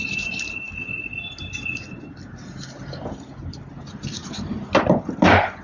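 RJ45 crimping tool squeezed shut on a plug at a CAT6 cable end, crimping the plug's pins onto the wires: a high steady squeak with rubbing for about two seconds, then a few sharp clicks near the end.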